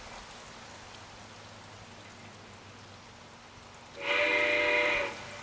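Lionel Legacy Pennsylvania J1a 2-10-4 model locomotive's onboard sound system blowing its multi-tone steam whistle once, about a second long, a little over three and a half seconds in. Underneath, a steady hiss of running water from a garden pond waterfall.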